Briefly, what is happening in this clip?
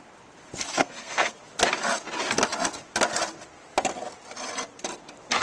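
Snow shovel scraping and knocking on the steps of a stoop as snow is cleared.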